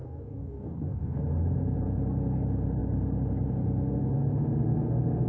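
Mercedes-Benz O530 Citaro city bus with a Voith automatic gearbox, heard from inside the passenger cabin while driving: the diesel engine and drivetrain run under load. It grows louder about one and a half seconds in, then holds steady.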